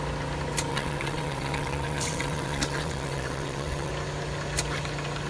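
Automatic LCD glass separator machine running with a steady hum while it holds the phone screen down by suction, with a few light clicks as the tray is worked back and forth.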